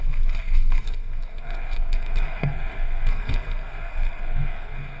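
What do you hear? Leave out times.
Downhill mountain bike running fast over a dirt and rock trail: a steady rumble of wind and tyres on the camera microphone.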